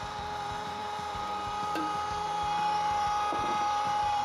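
Cabela's electric meat grinder running steadily with a high motor whine as pork and beef go through the fine 3/16-inch plate on the second grind. It gets a little louder about two seconds in.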